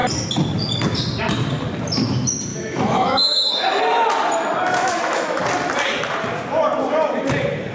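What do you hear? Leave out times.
A basketball being dribbled and bouncing on a hardwood gym floor during full-court play, with players' shouts mixed in, echoing in a large gym.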